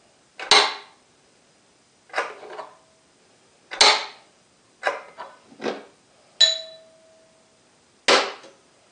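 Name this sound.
magnets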